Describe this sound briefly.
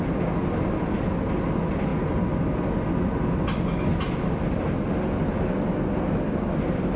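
Volvo B7TL double-decker bus heard from inside the lower deck while under way: its diesel engine, the loud cooling fan and road noise make a steady loud drone with a low rumble and a steady whine. Now and then there are sharp rattles and knocks from the body and fittings.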